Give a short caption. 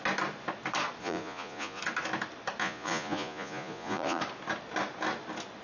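Plastic laptop case parts being handled and pried apart: irregular clicks, snaps and taps of plastic clips and panels, some in quick clusters.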